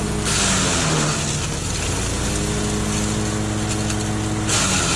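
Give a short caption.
Wood chipper driven by a Honda GX 390 single-cylinder four-stroke engine, chipping branches. The engine runs steadily and sags in pitch about a dozen times as branches are drawn in and shredded, each time with a burst of cracking, chipping wood.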